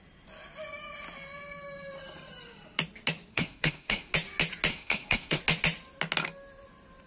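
Hammer tapping a steel rivet punch in quick blows, peening a rivet to fix a new oversize lining to a drum brake shoe. About fifteen sharp metal strikes come at about five a second, then two lighter taps. Before the hammering, a long falling call sounds faintly in the background.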